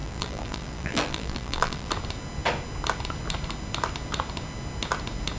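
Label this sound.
computer mouse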